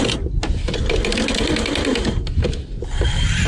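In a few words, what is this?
downrigger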